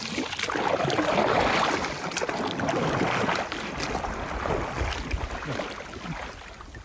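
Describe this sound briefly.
Improvised wooden paddles splashing and churning the water beside a homemade raft wrapped in plastic sheeting, in irregular swells, with some wind on the microphone.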